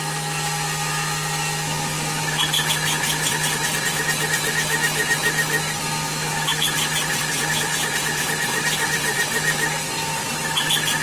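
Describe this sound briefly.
Tormach 440 CNC mill.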